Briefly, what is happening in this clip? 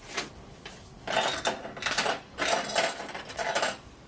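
Cordless drill driving screws through window-shade mounting brackets into the hardwood frame.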